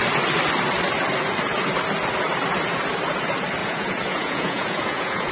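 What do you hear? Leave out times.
Shallow rocky stream running over and between boulders.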